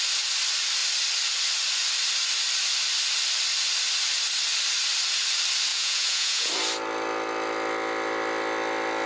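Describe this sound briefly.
Compressed air hissing steadily out of an open ball valve on a 21-gallon Central Pneumatic air compressor's tank.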